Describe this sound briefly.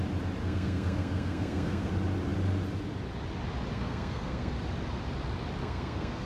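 Open-air ambience on a docked cruise ship's deck.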